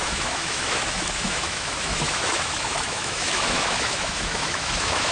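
Small waves washing on the shore: a steady hiss with a few brief surges.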